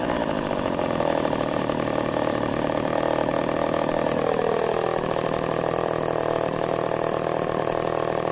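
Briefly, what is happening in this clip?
Homelite Super XL two-stroke chainsaw running after standing unused for weeks.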